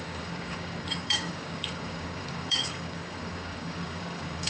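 A metal spoon clinking a few times against ceramic plates and bowls during a meal, with two sharper clinks about a second and a half apart, over a steady low hum.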